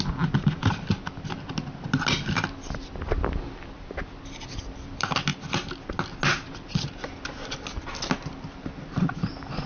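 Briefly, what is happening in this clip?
Handling noise from a small plastic portable radio: scattered clicks and taps, with fingers rubbing and scraping over its case.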